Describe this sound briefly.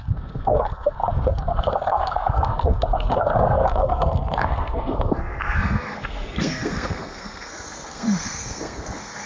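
Muffled underwater water noise from an action camera held below the surface.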